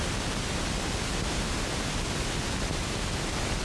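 Steady hiss of an old recording, with no other sound apart from a faint click about one and a half seconds in and another near three seconds.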